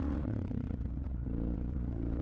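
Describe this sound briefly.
Dirt bike engine running as the bike is ridden, its revs rising and falling again and again with the throttle.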